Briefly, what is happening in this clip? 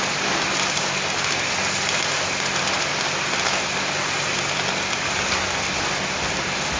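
Chicken legs sizzling and bubbling in ghee and water in a pan over a gas flame: a steady hiss with scattered small crackles and pops.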